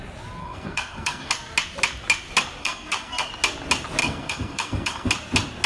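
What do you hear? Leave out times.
Hammer driving small nails into a wooden craft-kit box.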